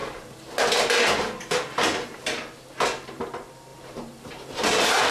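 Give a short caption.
A utensil scraping and clattering against a cooking pot as the frying base for osh is stirred, in several short bouts.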